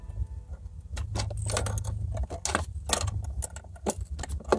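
Metal plate and steel C-clamps being handled on a bench-top bending rig: a run of irregular sharp clinks and clicks, with a low steady hum underneath.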